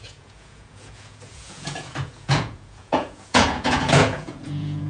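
Microwave oven door being opened and shut, a few sharp clunks and clicks, then the microwave starts running with a steady hum near the end.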